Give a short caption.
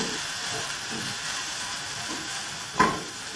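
Sliced onions and spices frying in oil in a nonstick pan, sizzling steadily while a wooden spatula stirs and scrapes them around.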